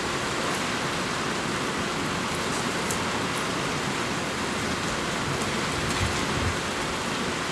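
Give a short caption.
Steady rain falling, an even hiss with a few faint ticks of single drops.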